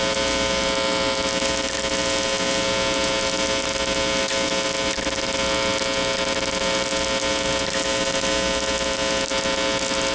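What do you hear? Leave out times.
VLF natural-radio receiver output from a loop antenna: irregular sharp crackling clicks of sferics, radio pulses from distant lightning, over a steady powerline hum with many harmonics.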